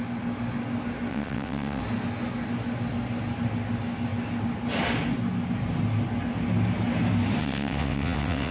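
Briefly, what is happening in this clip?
Steady low mechanical hum with a constant tone.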